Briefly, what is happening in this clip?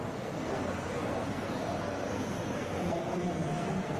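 1/10 scale electric RC touring cars racing on a carpet track: a steady, dense wash of motor and tyre noise echoing in a large hall, with a voice over the public address underneath.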